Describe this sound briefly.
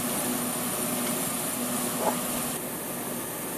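Industrial ultrasonic gun-cleaning tank (Infante S30) running a cleaning cycle, its cleaning solution cavitating around the gun parts in the basket.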